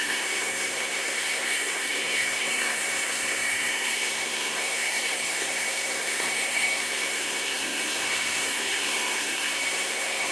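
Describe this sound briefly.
Handheld heat gun blowing hot air steadily over wet watercolour paper to dry the paint, a constant rush of air with a thin high whine from its motor.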